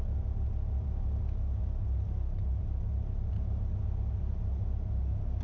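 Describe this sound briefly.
Caterham Seven race car's engine idling with a steady low rumble.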